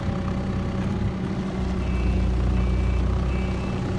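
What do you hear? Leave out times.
Diesel engine of a Dieci telehandler running steadily while its boom works.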